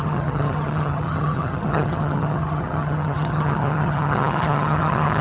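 Steady low drone of a deep-excavation construction machine's engine running at work.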